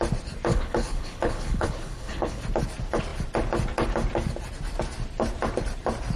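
Writing on a lecture-hall board: an uneven run of short, sharp taps, about three a second, as the writing implement strikes and strokes the board.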